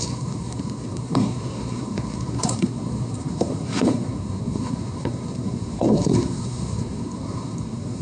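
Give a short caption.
Cutlery clinking and knocking against a dish: scattered single taps.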